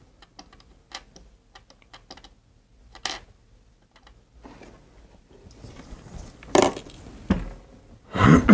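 Scattered light clicks and taps of a soldering iron tip and solder wire working against the small metal terminals of a 9-volt battery snap connector on a tabletop. A louder knock comes late on, and a louder short sound near the end.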